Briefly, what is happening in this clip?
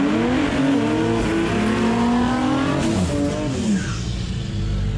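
Turbocharged L67 3.8 L V6 in a Holden Commodore ute at full throttle on a drag-strip pass, its pitch climbing hard as it accelerates and dropping back at the gear changes.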